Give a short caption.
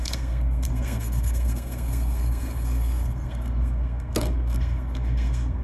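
Light rubbing and a few sharp clicks and taps as a metal nail-stamping plate is wiped clean of polish with an acetone-soaked cotton pad.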